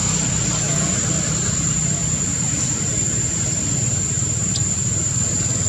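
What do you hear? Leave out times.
Steady high-pitched insect drone, one unbroken tone, over a continuous low rumble, with a few faint clicks.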